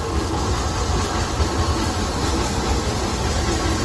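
Southern Railway Merchant Navy class steam locomotive 35028 'Clan Line' drawing slowly into the station with its train: a steady low rumble of locomotive and coaches on the rails, growing a little louder as it nears.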